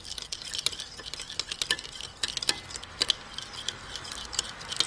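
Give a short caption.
A metal spoon stirring a soy-sauce marinade in a ceramic bowl, scraping and rubbing against the bowl.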